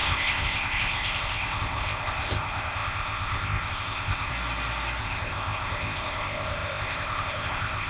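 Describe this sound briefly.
HO scale ScaleTrains GE ES44AC model locomotives' ESU LokSound 5 sound decoders playing a steady diesel engine sound through their small speakers, with the rattle of model container cars rolling over the track.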